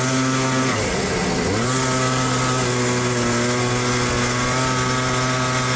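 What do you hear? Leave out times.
Onboard sound of a Rotax two-stroke kart engine running hard, its pitch repeatedly rising and falling as the kart accelerates and lifts off around the circuit.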